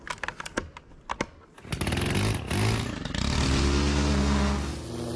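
Stihl FS 130 brushcutter's petrol engine starting up a bit over one and a half seconds in and running hard while trimming grass, loudest in the middle and settling to a lower, steady running near the end. Before it comes a rapid string of sharp clicks and knocks.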